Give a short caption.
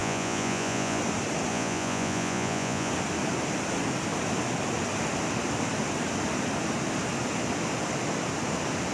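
Steady rushing water noise, loud and even.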